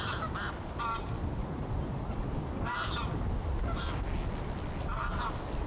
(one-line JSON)
{"title": "Västra Vindbrovägen, Uppsala, Sweden - Birdwatching tower in February", "date": "2019-02-24 11:55:00", "description": "A warm, sunny day in late February. Birdwatch tower. Water bird crying.\nRecorded with Zoom H2n, 2CH, deadcat, handheld.", "latitude": "59.83", "longitude": "17.67", "altitude": "4", "timezone": "GMT+1"}